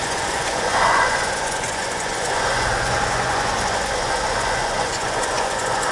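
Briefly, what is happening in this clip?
Light single-engine propeller airplane's engine and propeller running at low power, heard inside the cockpit, through touchdown and rollout on the runway.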